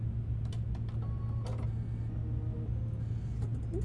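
A few scattered, irregular light clicks and taps over a steady low hum.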